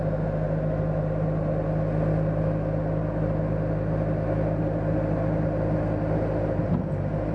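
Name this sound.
skid steer engine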